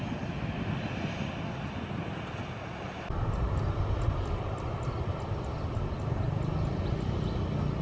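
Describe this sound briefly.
Jet airliner engines running.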